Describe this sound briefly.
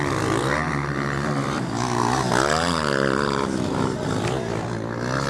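230 cc motocross bike engines revving, their pitch rising and falling over and over as the riders throttle up and back off over the jumps.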